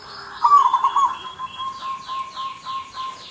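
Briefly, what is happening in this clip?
Zebra dove (perkutut) cooing: three loud rolling, stuttering coo phrases.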